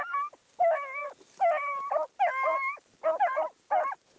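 Beagles baying while trailing a rabbit: a quick run of about nine or ten loud bays, some short and some drawn out.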